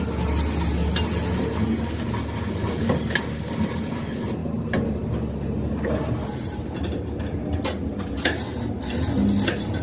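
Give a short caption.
Steel tools and parts clinking and knocking in a metal workshop, over a steady background noise.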